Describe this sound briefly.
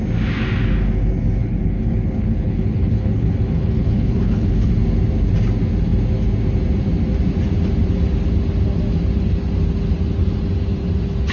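Steady low rumble and hum inside a parked airliner's cabin.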